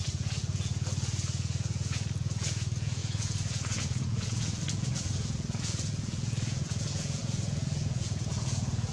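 Steady low rumble that sets in just after the start and grows louder near the end, with scattered crackling of dry leaves as the baby monkey squirms on them.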